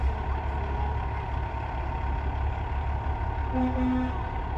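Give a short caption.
Diesel engines of semi-trucks running steadily as they drive slowly past in a convoy.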